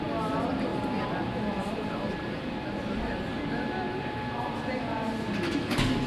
Neuss, Deutschland - museums island hombroich, langen founation, exhibtion hall
Inside the Langen Foundation exhibition hall during the Otto Piene Exhibition "Light and Air" - here the ambience from the upper front hall with audience.
soundmap d - social ambiences, topographic field recordings and art spaces
Neuss, Germany, 9 August